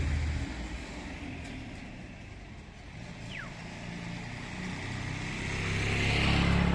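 Motor vehicles passing on a road: one engine is loud at the start and fades within about a second, and another approaches and is loudest about six and a half seconds in.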